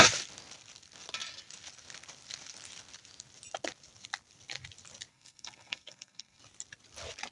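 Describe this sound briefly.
Dried popcorn kernels being twisted off the cob by hand, clicking and pattering one by one into a basin, with two louder rattling rushes of kernels.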